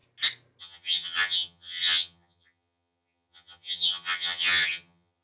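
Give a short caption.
Budgerigar chattering in quick bursts of high, squeaky mimicked speech mixed with chirps and clicks.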